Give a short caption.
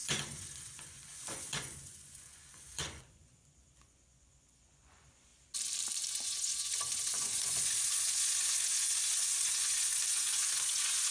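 Butter sizzling in a hot nonstick frying pan with a few knocks, fading.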